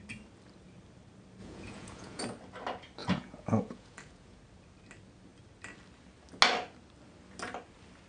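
Small metal fly-tying tools handled at the vise: a run of short clicks and scrapes around the whip-finish tool, then a sharper snip about six and a half seconds in as scissors cut the tying thread at the hook eye, and one more click soon after.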